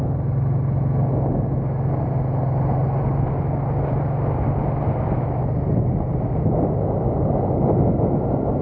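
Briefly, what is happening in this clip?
Motorcycle engine running at road speed under a heavy rush of wind over the microphone.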